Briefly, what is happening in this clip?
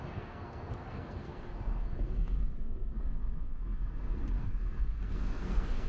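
Loram RG-401 rail grinder train passing close with its grinding stones working the rail: a loud, dense rushing and rasping noise over a low rumble.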